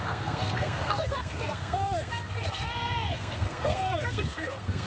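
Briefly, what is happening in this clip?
Several people shouting in raised, strained voices, too garbled to make out words, over a steady low rumble.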